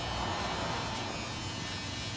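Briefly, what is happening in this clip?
Electric hair clippers running with a steady buzz while cutting a child's very short hair.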